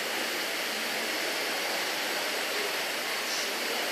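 Steady, faint background hiss with no distinct sound events.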